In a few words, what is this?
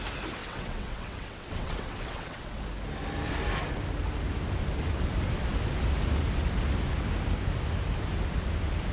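waterfall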